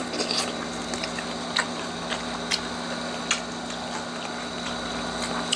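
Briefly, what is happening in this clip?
Crisp crackling and crunching as pieces of chicharong bulaklak (deep-fried pork mesentery) are broken apart and chewed, with many short sharp cracks over a steady low hum.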